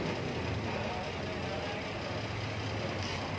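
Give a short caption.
Steady background noise with a low hum, and faint indistinct voices in the distance early on.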